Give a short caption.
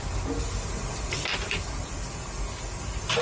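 A lidded clay stewing pot heating rice water on a stovetop, over a steady low hiss, with a few short sharp pops.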